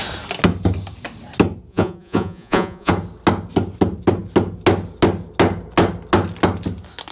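Soft-faced mallet tapping on a Simson moped engine's aluminium crankcase half at the bearing seat, driving a bearing home: steady, evenly spaced blows, about three a second, starting about half a second in.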